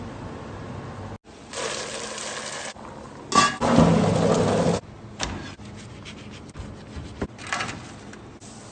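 Chickpeas poured out of a bag onto a perforated steel tray in a loud, rain-like rush about three and a half seconds in. Near the end, pieces of dough drop onto a steel counter with a short patter and a few clicks.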